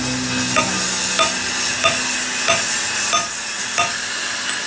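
Hammer striking a steel pin held in a heavy steel block: sharp metal clanks with a short ring, about one every two-thirds of a second, over a steady hiss.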